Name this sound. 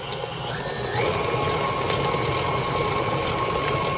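stand mixer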